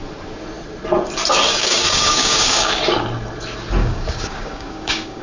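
Water running briefly from a chrome basin tap into an Armitage Shanks ceramic hand basin, a splashing rush of under two seconds starting about one and a half seconds in. A few knocks and one sharp click follow.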